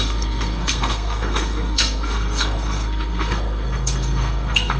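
Close-miked eating sounds: scattered wet clicks and smacks of chewing, with fingers working food on a metal plate, over a steady low hum.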